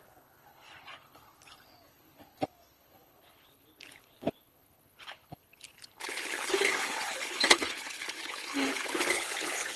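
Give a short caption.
Water pouring and splashing as lentils are rinsed in a steel pan under a hand pump, with a few sharp clinks.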